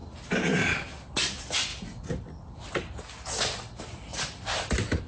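Shuffling footsteps and scattered knocks of handling as the camera on its tripod is picked up and carried to a new spot, with a louder bump about half a second in and a few sharp knocks near the end.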